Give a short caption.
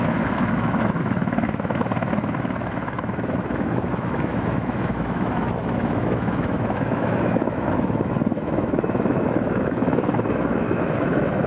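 Sikorsky S-64 Skycrane heavy-lift helicopter running steadily, with its rotor noise and twin-engine turbine whine.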